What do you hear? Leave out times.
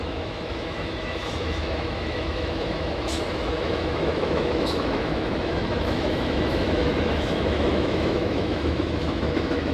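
Norfolk Southern intermodal freight train rolling past in a steady rumble, with scattered clicks of wheels over the rail.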